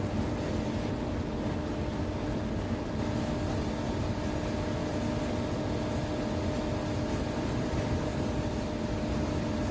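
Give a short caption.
KSRTC deluxe air bus underway on the road: a steady engine drone and road noise with a few constant hum tones, unchanged in pace throughout.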